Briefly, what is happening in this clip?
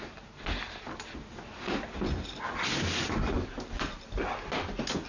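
Pit bull giving short whimpers and yips.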